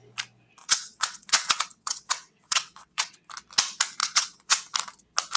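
Hand-turned 3x3 speedcube, freshly lubricated, being turned fast in a solve: rapid, irregular sharp plastic clacks of its layers, several a second.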